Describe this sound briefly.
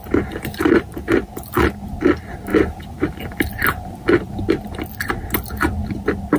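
Close-up chewing of dry, crunchy white clay coated in red clay paste: irregular crisp crunches as the pieces break between the teeth.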